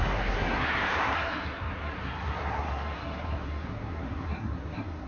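Volkswagen sedan reversing slowly, its engine and tyres giving a low rumble. Near the end the rear parking sensor beeps four times in quick, even succession, warning of an obstacle close behind.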